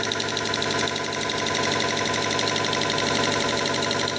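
A 5 HP air compressor driven by a three-phase electric motor running steadily, with a fast, even pulsing.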